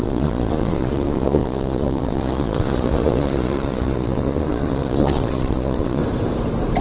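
Steady wind buffeting the microphone of a chest-worn camera, with a faint steady high-pitched whine and a couple of faint ticks.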